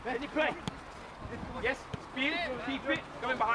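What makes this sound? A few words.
shouting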